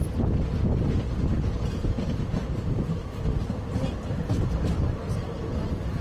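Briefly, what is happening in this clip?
Passenger train running along the track, heard from inside a coach.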